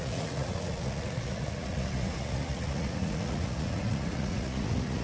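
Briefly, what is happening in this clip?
Car engine and road noise heard from inside the cabin while driving: a steady low drone.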